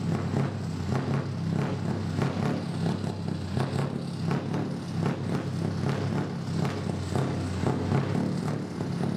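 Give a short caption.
Scania R500 V8 diesel tractor unit running at low speed, its engine note swelling and falling repeatedly as the throttle is worked.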